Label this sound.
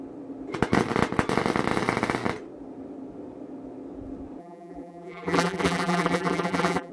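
welder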